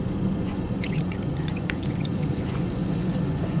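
Sprite being poured from a plastic bottle into a glass of ice and blue Powerade, a faint pour with a few small crackles of fizz about a second in.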